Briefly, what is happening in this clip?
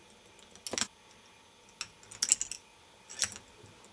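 K'nex ball machine running.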